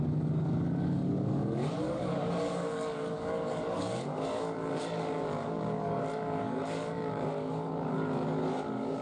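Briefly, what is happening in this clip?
Lifted mud-bog truck engines running steadily.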